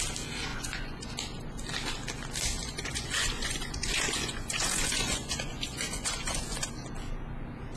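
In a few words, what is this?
foil wrapper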